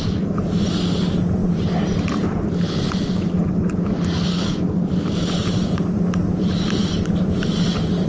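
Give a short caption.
White Shiba Inu breathing slowly through its nose as it dozes, close up.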